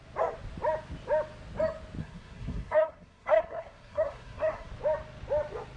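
A dog barking repeatedly, about two barks a second, with a short pause about halfway through.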